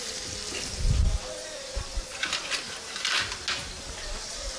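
Cookware and utensils being handled in a kitchen: a dull thump about a second in, a couple of knocks, and a cluster of sharp clicks and clinks a little after three seconds, over a steady hum.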